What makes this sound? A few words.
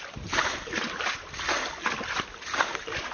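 water splashing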